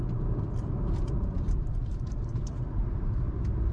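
Steady low road rumble of a moving car, heard from inside the cabin, with faint light rattles and ticks throughout.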